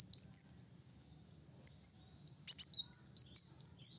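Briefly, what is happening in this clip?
Sunbird (kolibri daun) singing.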